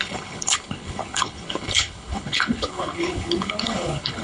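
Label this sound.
clicks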